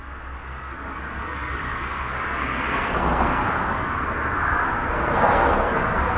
Rijeka, Croatia - Binaural Traffic
windshield EM172 + PCM-D50